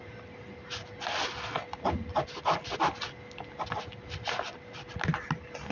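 Grey Persian cat mouthing and rubbing its face against a pen held close to the microphone: irregular clicks and short rasping scrapes starting about half a second in and going on until near the end.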